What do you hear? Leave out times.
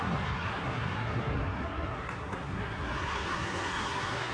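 Jet engines of an Airbus A330 airliner passing low on final approach to land: a broad, loud jet roar with a faint high whine.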